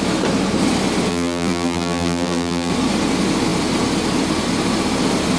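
2003 Chevrolet Silverado's engine idling steadily with the hood open, left running to warm up the transmission fluid and check the new transmission cooler lines for leaks.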